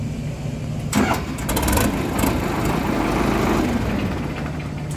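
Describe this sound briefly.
ACE DI 6565 tractor's diesel engine idling steadily.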